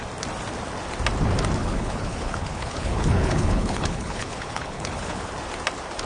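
Steady rain falling and pattering on a surface, with scattered sharp drop ticks. A low rumble swells up twice, about one and a half seconds in and again around three and a half seconds in.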